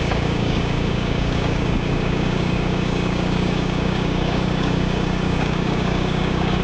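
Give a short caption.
Motorcycle engine running at a steady, even speed while riding along, with no change in pitch or loudness.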